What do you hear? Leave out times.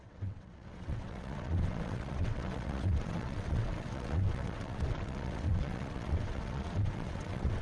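Hard rain drumming on a car roof, with windscreen wipers sweeping in a steady rhythm.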